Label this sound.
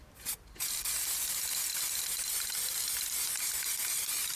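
aerosol spray can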